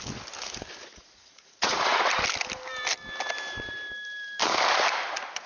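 Two shots from a lever-action 12-gauge shotgun, about three seconds apart, the first about two seconds in. Each blast is followed by about a second of dense noise, and a steady high tone sounds between them.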